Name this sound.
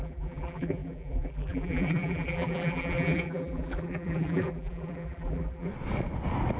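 wind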